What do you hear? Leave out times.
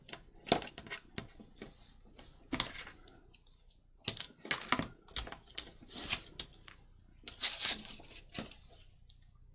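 Double-sided tape being pulled off its roll, torn and pressed onto paper: an irregular run of sharp crackles and ticks, with paper being handled.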